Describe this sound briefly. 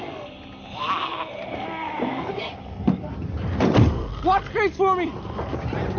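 Hurried, strained voices.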